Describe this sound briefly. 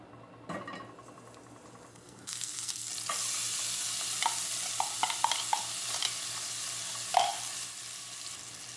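Chopped onion and garlic frying in butter in a pot, sizzling steadily with the scrape and tap of a silicone spatula stirring.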